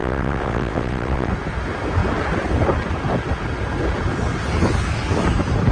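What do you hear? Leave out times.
Wind buffeting the microphone over the steady road and engine noise of a moving vehicle, swelling and easing as it goes.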